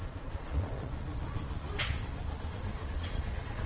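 Steady low background rumble, with one sharp click about two seconds in and a couple of faint ticks near the start.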